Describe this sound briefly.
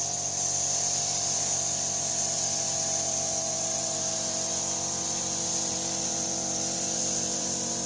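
Gravity-feed air spray gun hissing steadily as it sprays paint onto sheet metal, over a steady machine hum.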